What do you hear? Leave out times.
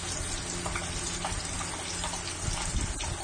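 Cheese-filled katayif pastries deep-frying in hot oil in a pot: a steady sizzle with fine crackling.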